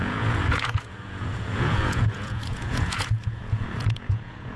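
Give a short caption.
A vehicle engine revving up and down over and over as it is driven, heard from on board, with rumbling wind on the microphone and scattered knocks.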